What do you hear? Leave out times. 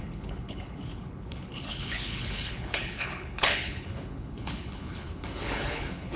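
Handling noise from an LVDS cable and its small plastic connector rubbing and scraping against an LCD controller circuit board as it is plugged in.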